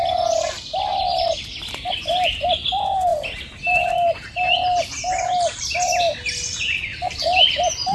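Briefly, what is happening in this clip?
Birds calling.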